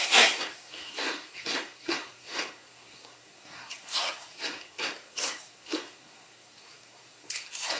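Crushed ice being crunched between the teeth. The chewing comes in three runs of sharp crunches at about two or three a second, the loudest just after the start, with a pause of about a second between runs.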